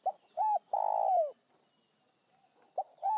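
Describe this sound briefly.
Spotted dove cooing.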